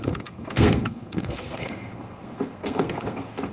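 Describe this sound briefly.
Irregular small clicks and rattles of dirt-bike brake parts being handled and worked into place.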